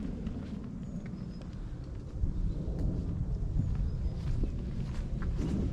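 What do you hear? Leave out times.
A walker's footsteps on an earth woodland path, with low wind noise on the microphone.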